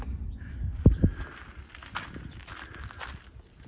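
Footsteps of a person walking outdoors, irregular and soft, with two heavier thuds about a second in.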